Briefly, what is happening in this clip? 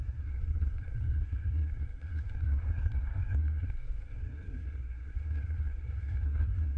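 BMW E36 320i's 2.0-litre straight-six heard from inside the cabin under hard driving, its revs rising and falling through gear changes and corners, over a heavy road and tyre rumble. The loudness dips briefly several times where the throttle is lifted.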